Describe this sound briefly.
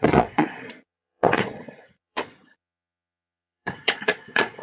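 Craft supplies being handled on a cutting mat: scattered light knocks and clicks.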